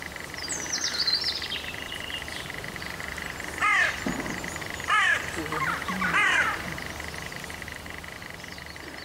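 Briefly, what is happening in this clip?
Pasture ambience.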